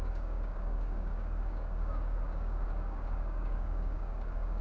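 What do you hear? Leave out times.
Scania K124 coach's 12-litre straight-six diesel idling steadily while parked, a constant low rumble heard from inside the driver's cab.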